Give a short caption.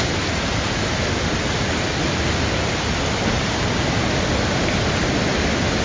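Steady rush of water from a rocky mountain stream running through rapids, mixed with falling rain. A few faint taps stand out now and then.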